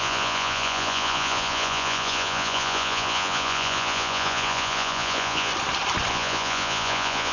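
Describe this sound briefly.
Steady rain falling.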